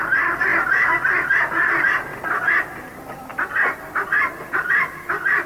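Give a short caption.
A flock of farmyard fowl calling in a dense, rapid chatter of short honking calls.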